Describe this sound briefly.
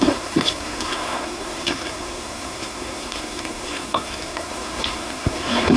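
Used deep-fryer oil poured from a plastic jug onto bait in a barrel: quiet.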